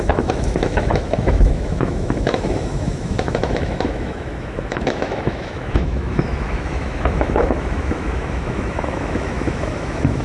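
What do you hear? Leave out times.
Aerial fireworks bursting one after another in rapid succession: sharp bangs over a continuous low rumble.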